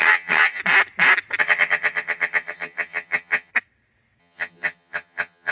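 Mallard duck call blown in a run of quacks: about six long, loud quacks, then a quicker string of shorter quacks, and after a short pause a string of short quacks at an even pace of about four a second.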